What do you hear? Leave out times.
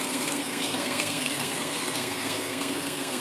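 Handheld shower head spraying steadily, the water splashing onto a dog's wet curly coat and into a grooming tub, with the spray partly covered by a hand to soften its force.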